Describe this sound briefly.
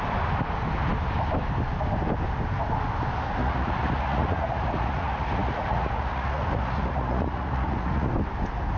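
Steady rush of road traffic from cars on the roadway beside the bridge's bike path, with air rushing over the microphone of the moving bike.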